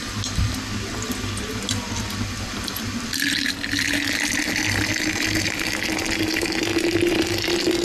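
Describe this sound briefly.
Kitchen cooking sounds. First a spoon beats eggs in a china plate with fast clicking.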